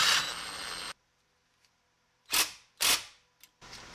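Cordless drill-driver running in short bursts, driving in the screws that hold the vacuum actuator onto the supercharger's bypass valve housing: one run just after the start, then two short bursts about half a second apart past the middle.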